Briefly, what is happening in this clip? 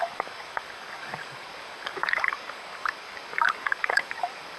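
Underwater sound picked up through a diving camera's housing: scattered sharp clicks and crackles.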